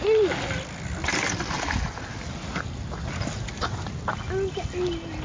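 A few short voice calls that rise and fall in pitch, likely a child's, near the start and again near the end, with one brief loud noisy rush about a second in and a few faint clicks in between.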